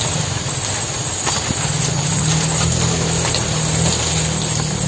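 Steady high-pitched chirring of insects, with a low steady hum underneath and a few faint knocks.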